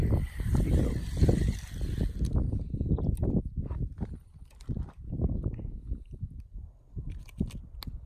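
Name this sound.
wind noise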